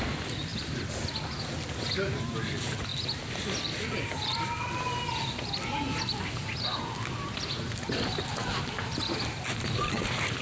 Huldange, Luxemburg - Huldange, bull meadow at street
An der Straße eine Wiese mit mehreren Stieren. Ein Mann fegt im Hinterhof, Kinder spielen an der Straße gegenüber. Der schnaubende Atem eines Stieres am Zaun. Im Hintergrund ein Gespräch.
At the street a meadow with a group of bulls. A man sweeps the floor of his backyard. Children play across the street. The breath of a bull at the fence .In the background a talk.